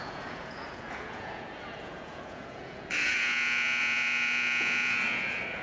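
Gymnasium scoreboard horn sounding one steady, loud buzz lasting about two seconds, starting about three seconds in, over the hubbub of a crowd in a gym. It signals the end of a timeout as the players leave their huddles.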